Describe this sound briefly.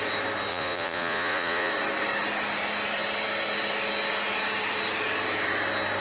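Hoover Power Path upright carpet cleaner running steadily as it cleans a carpet stain.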